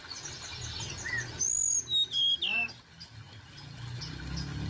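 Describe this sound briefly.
Hill blue flycatcher singing.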